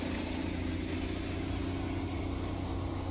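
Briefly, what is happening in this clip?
Steady low engine rumble of a narrow-gauge Darjeeling Himalayan Railway toy train running along the line, slowly fading.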